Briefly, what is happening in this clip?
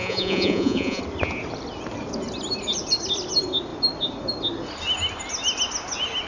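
Small birds chirping and singing in short, repeated high trills, on and off throughout, over a steady outdoor background hiss.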